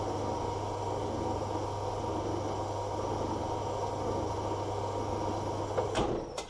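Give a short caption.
Small horizontal metal-cutting bandsaw running steadily as its blade cuts through a solid aluminium bar about 65 mm across.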